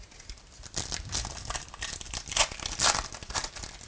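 A trading card pack's foil wrapper crinkling and tearing as it is opened by hand. A quick run of crackles starts about a second in.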